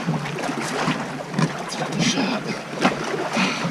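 A jack crevalle held out of the water, "talking": short croaking grunts among irregular clicks and knocks. Wind rumbles on the microphone near the end.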